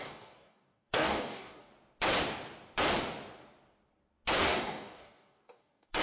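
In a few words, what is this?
rifle gunshot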